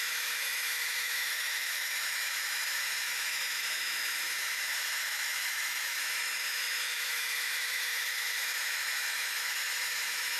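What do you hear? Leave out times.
Electric hand drill spinning a bent nail as a paddle to stir wall paint thinned with water in a bucket.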